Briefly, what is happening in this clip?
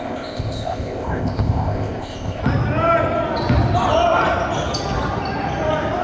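A basketball dribbled on a hardwood gym floor, bouncing in short repeated thuds, over the voices and shouts of spectators in the gym.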